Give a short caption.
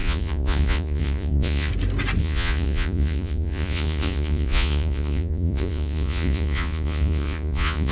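Baking paper rustling and crinkling under hands pressing and shaping a ring of soft dough on a baking tray, in small irregular rustles.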